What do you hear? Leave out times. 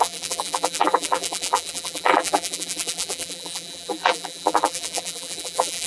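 Wide bristle paintbrush stroking and dabbing liquid wood dye onto a scorched wooden block: a quiet run of short, irregular scratchy brushing sounds.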